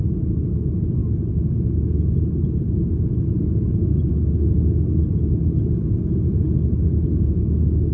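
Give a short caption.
Cabin noise of a Boeing 737-800 during takeoff and initial climb, heard from a window seat behind the wing: a loud, steady low rumble from the CFM56-7B engines at takeoff power.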